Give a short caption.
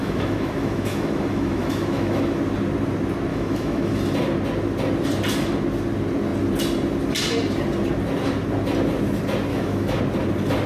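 Commercial laundry machines running: an Ipso WE165 washer's drum tumbling linen in its warm wash, together with tumble dryers, make a steady motor hum and rumble. A few short clicks and knocks sound over it.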